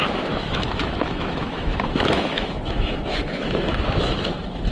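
Wind buffeting the microphone, with a few short knocks and rustles from a backpack and gear being handled.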